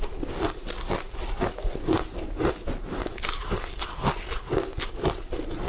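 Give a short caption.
A person biting and chewing frozen ice eaten off a spoon: a dense, irregular stream of crisp cracks and crunches.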